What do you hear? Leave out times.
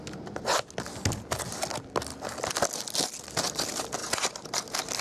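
Clear plastic shrink-wrap being torn and crinkled as it is stripped off trading card boxes, with a few knocks of the boxes against the table.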